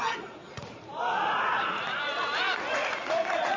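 A football struck with a single thud a little under a second in, followed by a swell of overlapping shouting voices on and around the pitch during a goalmouth scramble.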